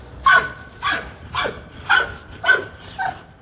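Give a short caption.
Pit bull-type dogs barking and yipping over and over as they play tug-of-war with a rope toy.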